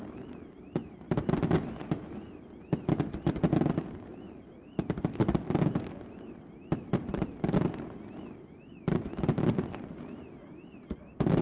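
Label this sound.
fireworks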